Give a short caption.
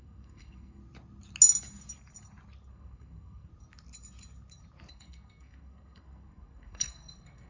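Cat eating dry kibble from a bowl: crunching and chewing.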